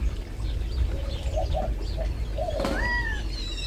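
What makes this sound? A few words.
birds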